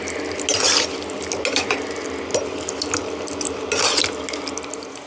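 A spoon tossing sliced pork, chillies and garlic through a wet lime dressing in a bowl. The sound is irregular wet clicks and squelches, with the spoon now and then knocking against the bowl.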